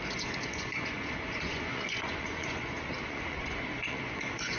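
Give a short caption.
Wet eating sounds of people chewing spaghetti and chicken, with scattered small clicks over a steady background hiss.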